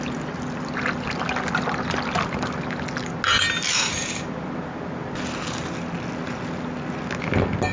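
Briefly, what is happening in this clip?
Kitchen food prep with stainless steel bowls: a bowl and utensil scraping and clinking.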